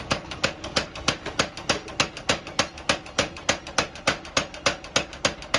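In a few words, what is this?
power hammer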